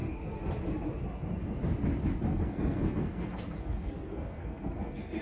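Seoul Subway Line 2 electric train running, heard from inside the carriage: a steady rumble of wheels on track with scattered rail clicks.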